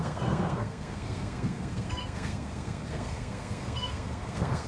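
Scania K230UB single-deck bus's diesel engine running, with a steady hiss of wet road and rain. Short high beeps sound about every two seconds.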